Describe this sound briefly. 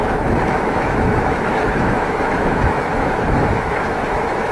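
Wind buffeting an action camera's microphone and tyre rumble from a bicycle riding along a road, with a faint steady hum underneath.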